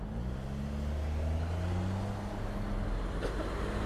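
Engine of a nearby motor vehicle in city traffic pulling away, its pitch rising in the first second and then holding steady as it grows louder.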